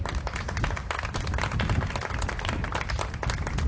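A small group of people applauding: many hands clapping irregularly, with no pause.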